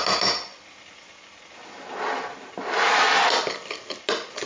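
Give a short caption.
Dishes and cutlery clinking and knocking as they are handled.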